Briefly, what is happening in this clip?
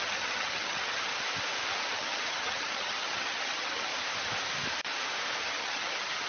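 Waterfall falling into a pool: a steady, unbroken rush of water, more hiss than rumble.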